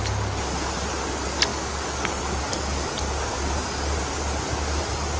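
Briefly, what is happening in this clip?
Close eating sounds.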